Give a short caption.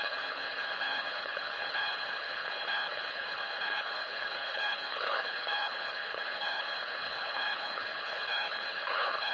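Icom IC-R20 receiver in AM mode near 1.7 MHz giving out hiss with a steady buzzing tone and its overtones. This is the unidentified strange signal on the 160 m band. Static crackles break through about half a dozen times.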